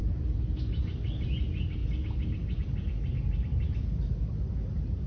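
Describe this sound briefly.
A bird chirping.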